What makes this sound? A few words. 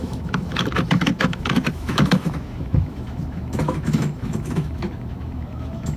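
keyboard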